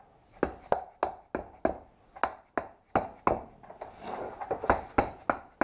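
An irregular series of sharp knocks and clicks, about three a second, as a PCM 40i boat transmission's oil pump is handled and lined up on the case.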